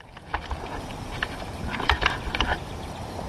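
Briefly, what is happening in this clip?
A few separate sharp knocks and clunks with quiet stretches between.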